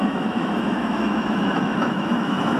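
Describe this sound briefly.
Konstal 105NWrMp tram, rebuilt by Protram with Protram traction motors, approaching on the rails and pulling up at the stop, its running noise swelling as it nears, with a faint high whine rising slowly in pitch. Car traffic runs on the road alongside.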